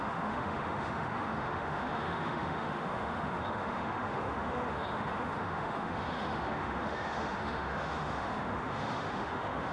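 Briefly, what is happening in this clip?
Steady outdoor background noise with no distinct machine or rhythm, and a few faint, short bird chirps scattered through it.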